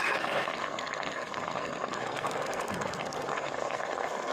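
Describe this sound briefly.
Thick squid masala bubbling and sizzling in a metal pot.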